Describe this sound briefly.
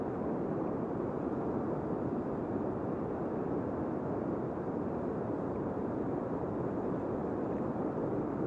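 Steady rushing of fast floodwater in a river at a dam.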